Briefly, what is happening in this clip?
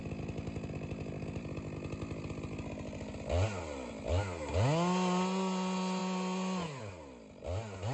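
Stihl MS 462 two-stroke chainsaw limbing a felled Douglas fir.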